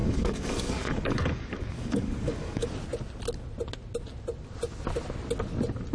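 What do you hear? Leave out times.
Scattered light clicks and knocks at uneven intervals from a person getting onto a compact tractor and working its controls to switch on the turn signal.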